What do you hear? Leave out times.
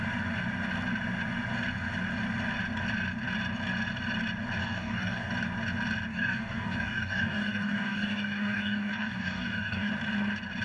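Toro commercial mower running at full mowing speed with its blades engaged, cutting tall, thick grass: a loud, steady engine drone with the cutting noise, holding an even pitch.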